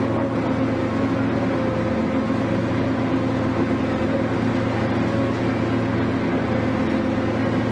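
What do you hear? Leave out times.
Hitachi 470 long-reach demolition excavator's diesel engine running with a steady, unchanging drone.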